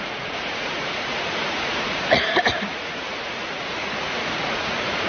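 A steady rushing noise. A voice trails off in the first moment, and a short cough comes about two and a half seconds in.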